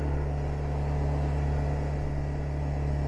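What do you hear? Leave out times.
BMW R 1250 RT's boxer-twin engine running under way.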